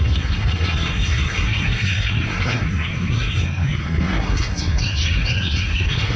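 Birds singing: a fast trill of short high chirps, then higher notes near the end, over a steady low wind rumble.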